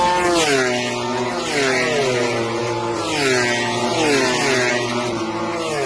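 MotoGP racing motorcycles passing one after another at full throttle. Each engine's high-pitched note falls in pitch as the bike goes by, several times in a row.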